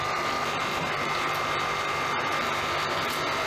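Steady mechanical whirring hum with a faint constant high whine.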